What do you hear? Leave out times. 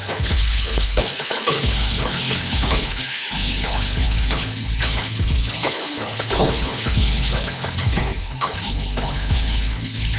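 Sliced sausages and onions sizzling in hot oil in a steel wok, stirred with a metal spatula that scrapes and knocks against the pan.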